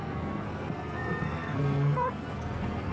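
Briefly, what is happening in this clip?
Off-road 4x4 driving over a rough, muddy dirt track: engine running with knocks and rattles from the rough ground.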